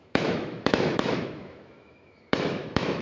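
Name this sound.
fireworks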